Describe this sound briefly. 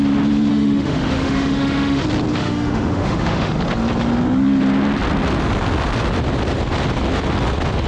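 Honda CRF450R's single-cylinder four-stroke engine running under load as the dirt bike is ridden.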